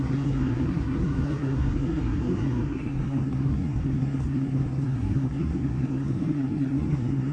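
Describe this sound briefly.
Steady low rumble and hum in the passenger cabin of a Boeing 787-10 still taxiing after landing.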